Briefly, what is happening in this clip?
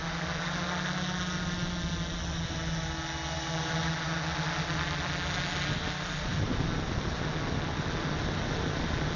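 X650 electric multirotor's motors and propellers whirring steadily in flight, heard close up from the onboard camera.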